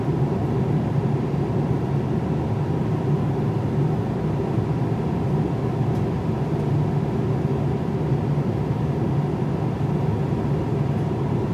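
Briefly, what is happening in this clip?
Steady cabin noise inside a Boeing 787-9 airliner in flight: an even, low rumble of rushing air and engines.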